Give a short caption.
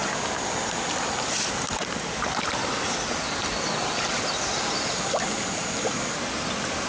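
Light water splashing at the water's edge over a quiet outdoor background, with a few sharp clicks.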